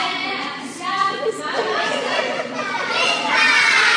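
Several young children's voices talking and calling out at once, getting louder near the end, echoing in a large room.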